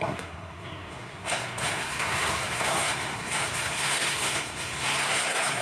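Clear plastic bag crinkling and rustling as it is handled and opened, starting about a second in, in uneven surges.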